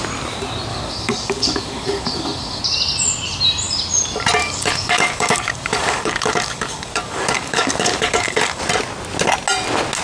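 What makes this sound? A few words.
popcorn popping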